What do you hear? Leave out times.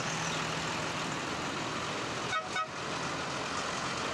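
Diesel farm tractors driving past one after another, their engines running under a steady wash of noise.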